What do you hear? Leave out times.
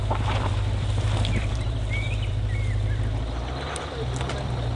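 Large SUV driving slowly along a muddy, rutted lane, heard from outside the open window: a steady low engine and tyre rumble with scattered short crackles and knocks from the tyres on mud and twigs.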